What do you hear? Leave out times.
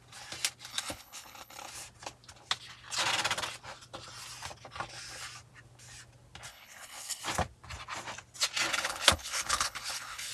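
Pages of a glossy paper magazine being turned and handled by hand.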